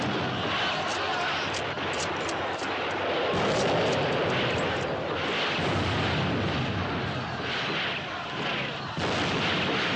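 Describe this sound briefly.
Film battle soundtrack: heavy, continuous rifle fire with many sharp shots and explosions mixed in.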